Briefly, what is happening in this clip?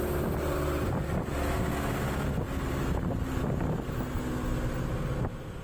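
Bus engine and road noise heard from inside a moving bus with an open window.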